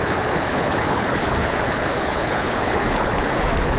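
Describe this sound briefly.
Steady wash of surf breaking along an open beach.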